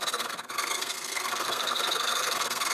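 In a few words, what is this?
file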